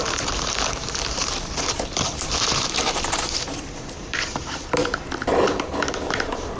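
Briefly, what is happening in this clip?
Close-miked ASMR trigger sounds: hands and fingernails tapping, scratching and crinkling on cardboard and a plastic blister pack, a dense run of small irregular clicks and crackles.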